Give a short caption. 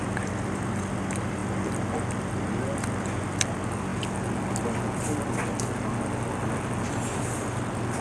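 A steady low hum with faint, scattered clicks and taps.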